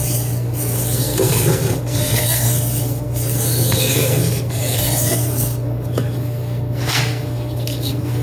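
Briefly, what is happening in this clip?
A D2 steel knife blade, clamped in a DMT Aligner angle guide, is stroked back and forth across a sharpening stone.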